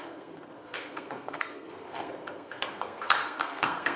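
Clear plastic takeaway container crackling and clicking as it is handled and its lid is worked open. The clicks are sharp and irregular, several in all, and come closer together near the end.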